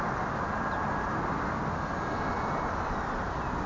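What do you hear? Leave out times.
Distant electric ducted-fan RC jet in flight: a faint steady whine over a constant rushing noise.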